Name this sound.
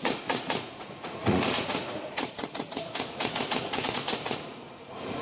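tool clicks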